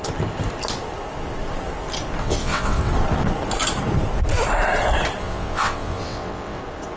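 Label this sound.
tool handling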